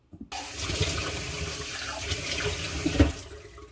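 Kitchen tap turned on, water running steadily into a sink, starting about half a second in and easing off near the end.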